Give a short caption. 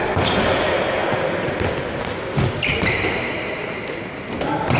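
Handballs bouncing on a wooden sports-hall floor at irregular intervals, with short squeaks of players' shoes on the boards as they cut and turn.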